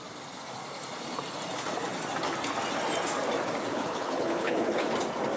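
Miniature railway train passing close, its open passenger carriages' wheels rumbling and clicking over the rail joints, growing steadily louder.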